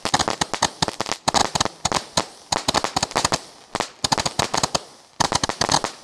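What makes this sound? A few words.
firework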